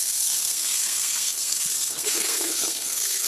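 Hot water running steadily from the tap, a constant rush of flowing water.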